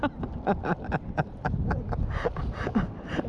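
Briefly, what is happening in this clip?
Spinning reel cranked fast to bring in a small fish: a quick, rhythmic run of clicks and short squeaks that starts abruptly as the handle begins to turn.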